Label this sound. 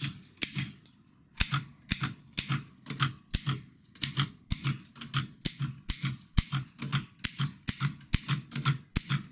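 typewriter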